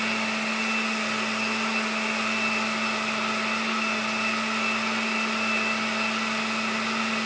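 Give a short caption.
Countertop blender motor running steadily, blending a thick mix of banana, frozen non-dairy dessert, coconut milk and peanut butter.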